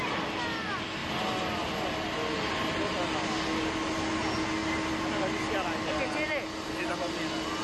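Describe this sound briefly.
Jet airliner engines at high power during takeoff, a steady roar throughout.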